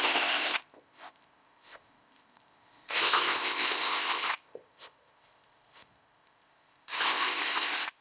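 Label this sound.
power drill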